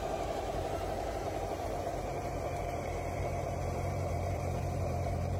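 Radio-controlled model Caterpillar D9 crawler running steadily while it tows a loaded log trailer. A low, steady hum from its drive grows stronger about half a second in.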